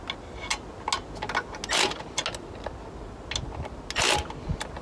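Small metal clicks and clinks of parts and tools being handled in a car's engine bay, with two louder brief clatters, about two seconds in and near the end, as the intercooler brackets are fitted back on.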